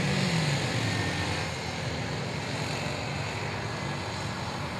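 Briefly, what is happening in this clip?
Small youth ATV engines running on a dirt oval.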